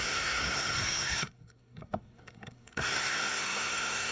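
Cordless drill running at a steady speed as it backs screws out of old deck boards. It runs until about one and a half seconds in, stops, and starts again about three seconds in.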